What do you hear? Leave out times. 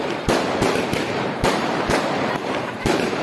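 Many firework rockets bursting overhead.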